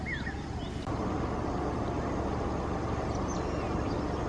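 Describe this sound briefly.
Forest birds chirping and trilling, short scattered notes over a steady low hum.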